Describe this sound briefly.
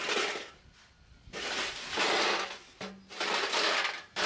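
Heavy steel livestock panels being shifted and set into place.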